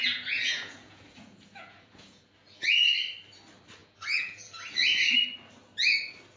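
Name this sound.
cockatiel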